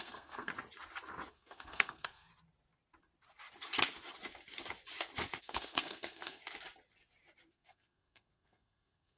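Plastic Blu-ray/DVD case and its paper cover sleeve being handled: rustling and scraping, a sharp click about three and a half seconds in as the case is open, then more rustling and a few light clicks near the end.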